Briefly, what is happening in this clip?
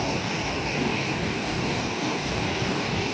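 Rushing water of river rapids and a waterfall pouring over rock ledges, a steady noise of white water.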